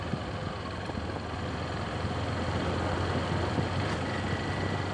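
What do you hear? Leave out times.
A motorcycle engine runs steadily while under way, with wind and road noise throughout.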